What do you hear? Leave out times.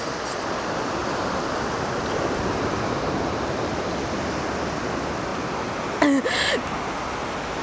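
Steady wash of sea surf, broken by short wordless outbursts from a woman's voice.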